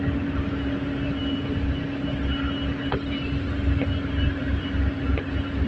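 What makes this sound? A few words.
excavator engine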